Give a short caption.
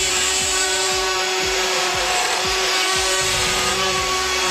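Electric plunge router running at full speed and milling a recess for a concealed hinge into wood through a template. It gives a steady high whine over the rough noise of the cut.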